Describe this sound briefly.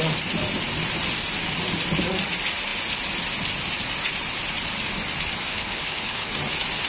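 Steady rain pouring onto a concrete yard, a constant even hiss.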